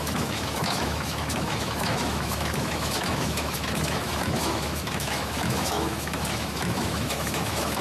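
IH 46 square baler running, with a steady low drive hum and a sharp clank from its working parts about once a second.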